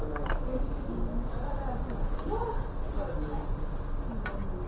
waiting room, gare de l´est
gare de l´est, waiting room, warteraum